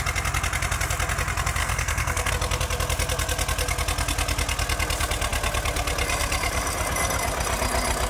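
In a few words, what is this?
tractor engine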